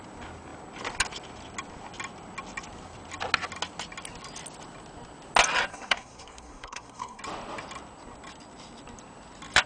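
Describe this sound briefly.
Brass Gustav Becker Vienna wall-clock movement being handled and turned by hand: irregular metallic clicks and clinks, some in quick clusters, scattered throughout.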